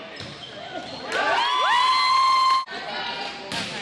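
Volleyball rally: sharp smacks of the ball being hit, about a second in and again near the end. In the middle, loud drawn-out shouts rise and then hold before cutting off suddenly.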